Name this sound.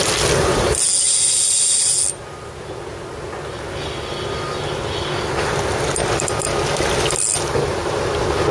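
fish splash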